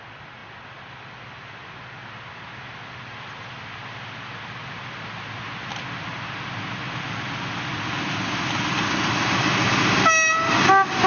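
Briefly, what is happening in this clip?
Locomotive-hauled freight train of long covered wagons approaching, its rumble growing steadily louder.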